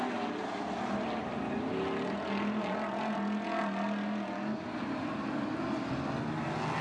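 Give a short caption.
Several BriSCA F1 stock cars' V8 engines running hard around a shale oval, loud and continuous, their engine notes rising and falling as cars go past.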